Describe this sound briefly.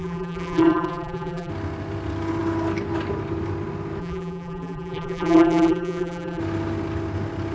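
Compact excavator's engine running steadily under the operator while the hydraulics work the bucket over trail dirt.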